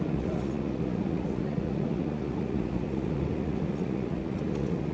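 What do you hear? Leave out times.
Airbus A320 cabin noise while taxiing: a steady rumble and hum from the engines at low thrust, heard from inside the cabin.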